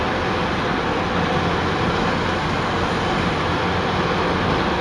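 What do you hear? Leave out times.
Steady road noise heard from inside a car cruising on a highway: tyre and engine drone.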